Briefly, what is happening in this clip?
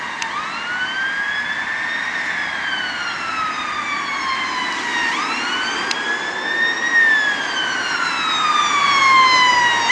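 Dutch ambulance siren in a slow wail.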